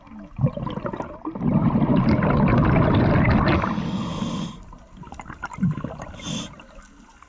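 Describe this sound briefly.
A scuba diver breathing through a regulator underwater.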